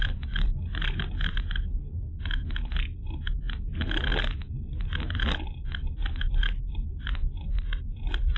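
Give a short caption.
Car driving over a rough, patchy road, heard from inside the cabin: a steady low road and engine rumble under a dense, fast rattle from loose parts shaking over the bumps.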